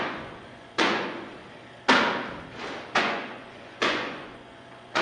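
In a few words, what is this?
clay bag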